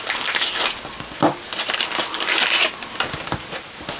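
Plastic wrapping crinkling and tearing as packs of game cards are unwrapped and handled, with one sharp knock about a second in.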